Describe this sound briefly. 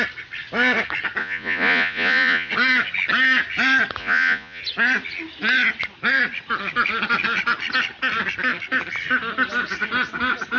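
A flock of domestic ducks quacking.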